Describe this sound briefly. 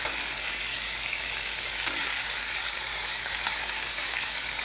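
Prosciutto-wrapped beef rolls frying in oil in a stainless steel skillet, a steady sizzle.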